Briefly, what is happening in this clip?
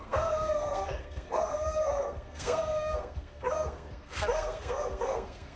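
Beagle barking and baying in a string of about seven long, howling barks, one after another: alarm barking at strangers in its home.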